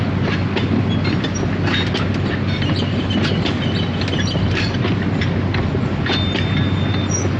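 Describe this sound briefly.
Narrow-gauge cane train hauling loaded sugar cane bins rolling past, a steady rumble with frequent irregular clicks and clanks of the wheels and bins.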